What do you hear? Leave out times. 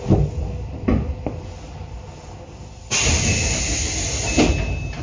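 Keio 7000 series commuter train coming to a stop, heard from inside the car.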